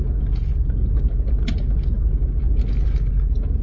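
Steady low hum of a car cabin, heard from inside the parked car, with a few faint clicks over it.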